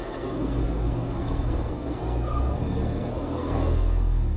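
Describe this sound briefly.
Wind buffeting the microphone and tyre noise of a Gios FRX downhill mountain bike rolling fast down an asphalt street.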